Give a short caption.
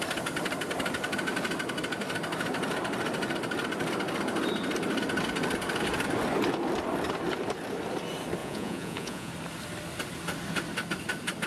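5-inch gauge 0-6-2 Sweet Pea–type miniature live steam locomotive running under steam, its exhaust beating in a rapid, even chuff.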